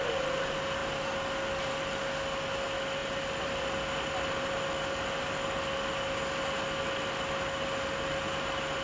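Steady drone of industrial plant machinery: an even hum with a constant mid-pitched whine over it.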